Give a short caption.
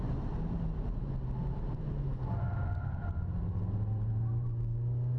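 Inside the cabin, the stock Suzuki Swift Sport's 1.6-litre four-cylinder engine is driven hard around a circuit, with steady road and wind noise.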